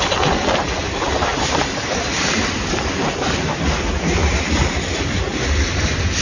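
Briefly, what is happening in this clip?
Freight train of autorack cars rolling past at close range: a steady rumble and rattle of wheels on rail. Wind buffets the microphone throughout, adding a gusty low rumble.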